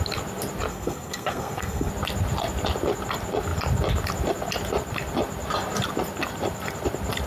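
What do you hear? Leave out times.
Close-miked chewing and wet mouth smacks of someone eating luchi with spicy mutton curry.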